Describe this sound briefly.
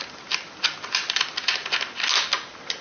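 Irregular clusters of small sharp clicks and light rattles of metal and hard plastic as the bar nut is undone and the plastic side cover of a small 25cc chainsaw is worked loose by hand.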